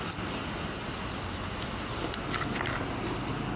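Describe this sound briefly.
Rapid knocking on a black sheet-metal security gate.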